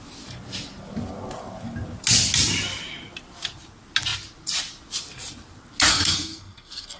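Click-type torque wrench clicking sharply twice, about two seconds in and again about six seconds in, as crankshaft main bearing cap bolts reach the set torque of 10 kg·m. Lighter ticks and clinks of the tool on the block in between.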